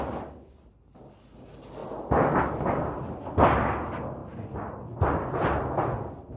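A large, thin sheet of tin is being handled and bent by hand. It flexes and buckles several times, each time with a loud, sudden rattle that rings on briefly.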